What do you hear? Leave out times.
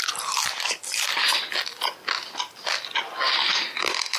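Close-miked chewing and crunching of crispy fried meat and bone: a rapid, irregular run of sharp crunches.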